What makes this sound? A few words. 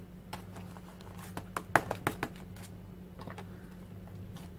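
rubber stamp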